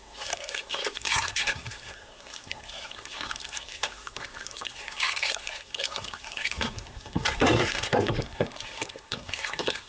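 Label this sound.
boat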